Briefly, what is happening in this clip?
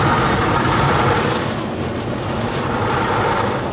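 Automatic car wash running, heard from inside the car's cabin.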